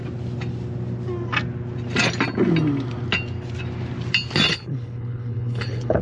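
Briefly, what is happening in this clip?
Steel AutoConnect mower-bracket parts and the mid-PTO drive shaft clinking and knocking as they are worked loose from the underside of a John Deere 1025R compact tractor: a string of separate sharp metal knocks, over a steady low hum.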